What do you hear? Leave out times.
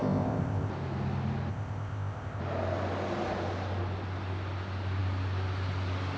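A motor vehicle's engine runs with a steady low hum.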